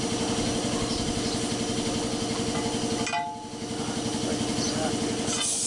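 An engine runs steadily with a fast, even pulse. About three and a half seconds in there is a single metal clank as the flywheel of a 1927 Atlas three-cylinder diesel is barred over, and near the end comes a hiss of compressed air.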